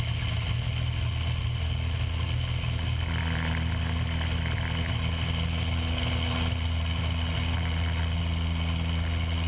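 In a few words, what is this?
airplane engine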